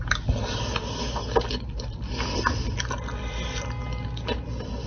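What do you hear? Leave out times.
Slow, close-up chewing of a mouthful of triangle kimbap (rice ball), with soft scattered mouth clicks.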